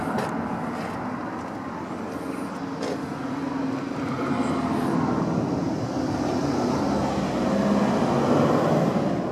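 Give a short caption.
Background road traffic noise swelling and fading.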